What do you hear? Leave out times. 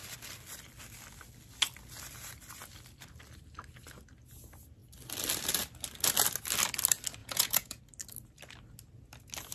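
Close-up chewing.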